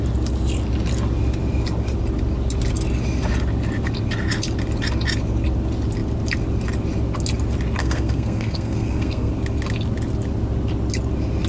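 Close-miked chewing of chili cheese fries, with many small wet mouth clicks, over a steady low hum.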